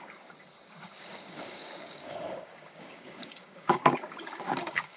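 Canoe paddled in to the riverbank: quiet paddle and water sounds, then a cluster of sharp knocks and clunks on the hull about four seconds in as it comes in to shore.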